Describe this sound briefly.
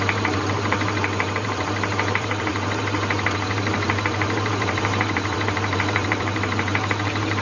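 Myford lathe running, with a steady motor hum and a fast, even mechanical clatter from its drive while a parting tool cuts off a small stud held in the chuck.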